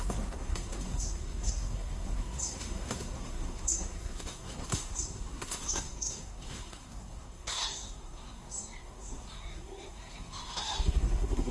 Green Ln, Malton, UK - Pheasants coming to roost ...
Pheasants coming to roost ... open lavalier mics clipped to sandwich box on tree trunk ... bird calls from robin ... blackbird ... crow ... tawny owl ... plenty of background noise ... females make high pitched peeps ... males hoarse calls ... and plenty of whirrings and rattling of wings when they fly to roost ...